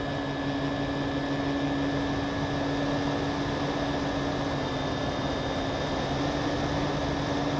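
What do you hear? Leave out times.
Twin propeller motors of an RC plane running steadily, picked up by the onboard camera with wind rushing past.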